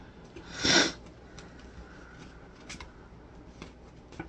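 Hands working the plastic parts of a CD/cassette stereo: a short scraping rustle about a second in, then a few faint clicks.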